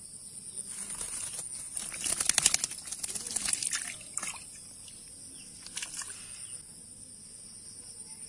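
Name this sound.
insects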